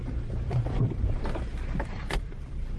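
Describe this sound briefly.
Car cabin sound while driving on a rough dirt trail: a steady low engine and road rumble, with scattered short knocks and rattles as the vehicle goes over uneven ground.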